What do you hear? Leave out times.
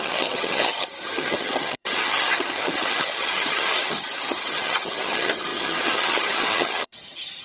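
Close rustling and scraping of a person crawling through a narrow graffiti-covered tunnel, with clothing and hands rubbing near the microphone.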